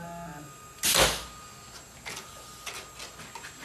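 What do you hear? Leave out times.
Computerized mat cutter's motors whining as the cutting head's carriage travels.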